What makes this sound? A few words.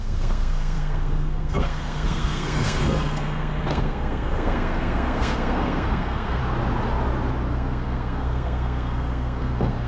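garbage truck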